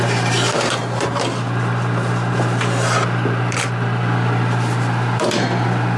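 Metal baking sheet clinking and scraping against the wire oven rack as it is slid out of the oven, a few short sharp knocks spread over several seconds, over a low steady hum.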